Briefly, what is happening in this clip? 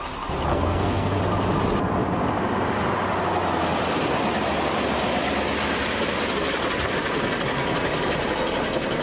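Diesel engine of a MAN 10t gl eight-wheel military truck running under load as the truck crawls over a wave track.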